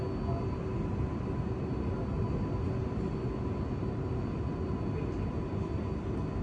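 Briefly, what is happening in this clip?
Inside a New York City Subway 7 train car in motion: the steady rumble of wheels on track.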